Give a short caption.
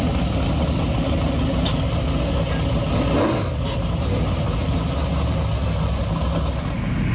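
Dirt late model race car's V8 engine running loud and steady.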